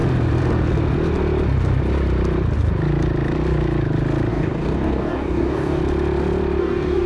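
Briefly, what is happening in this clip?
Enduro motorcycle engine running hard from on board the bike, its revs shifting up and down with the throttle, with a few knocks.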